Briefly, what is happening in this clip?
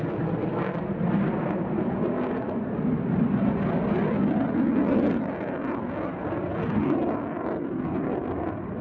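The JF-17 Thunder fighter's single Klimov RD-93 turbofan, running loud and steady as the jet flies its display manoeuvres.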